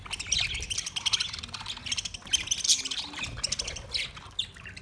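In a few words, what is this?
budgerigar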